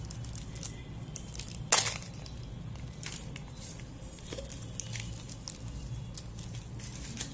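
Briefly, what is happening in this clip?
Foil and plastic wrapper crinkling and crackling as a Cadbury Dairy Milk Silk Bubbly bar is handled.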